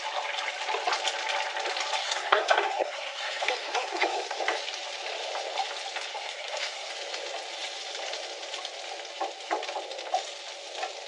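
Beaten egg sizzling in a hot frying pan while a wire whisk stirs and scrambles it, the whisk scraping and tapping against the pan. The sizzle eases a little near the end.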